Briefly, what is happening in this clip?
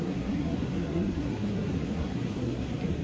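Steady, deep cabin noise of a Boeing 747-8 climbing after takeoff, heard inside the passenger cabin: its four GEnx engines at climb power and the airflow over the fuselage, with no change in level.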